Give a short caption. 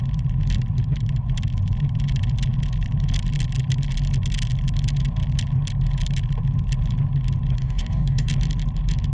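Steady low rumble of wind buffeting a bicycle-mounted camera's microphone at riding speed, with a flickering hiss of road noise above it.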